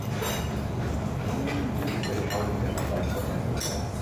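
Light clinks and clicks of a metal spoon and cutlery against dishes over a low restaurant background of faint voices, the sharpest clink just before the end.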